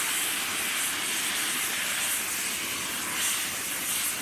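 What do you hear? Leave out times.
Twin-turbine Mil Mi-8-family transport helicopter running on the ground with its main rotor turning, as it starts up for flight. The turbines and rotor make a loud, steady hiss and whine that does not change.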